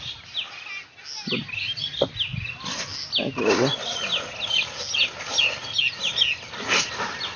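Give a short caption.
Small birds chirping in quick repeated calls, over the rustling and snapping of cucumber vines and leaves as the fruit is picked by hand.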